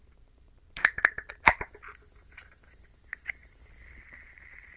Sound effects > Objects / House appliances
Opening a can of coke followed by the fizz.